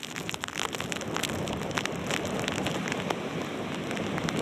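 Hurricane-driven storm surf washing over a beach and rock jetty: a steady rushing hiss of breaking waves and foam, full of fine crackles.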